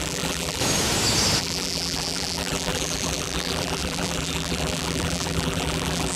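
Steady outdoor ambient noise with a few high, thin bird calls between about one and three and a half seconds in.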